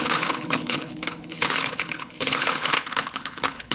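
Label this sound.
pebbles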